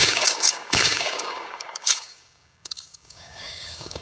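12-gauge shotgun loaded with number 4 shot, fired twice less than a second apart, each blast trailing off in a reverberant tail. A few lighter sharp clicks fall between and after the shots.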